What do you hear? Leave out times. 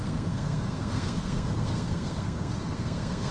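Hurricane wind and heavy rain.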